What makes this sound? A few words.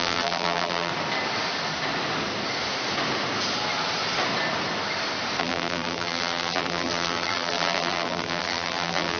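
welding machine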